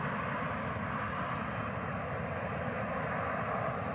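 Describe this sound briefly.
Boeing 737-800 BBJ2's jet engines during landing and rollout.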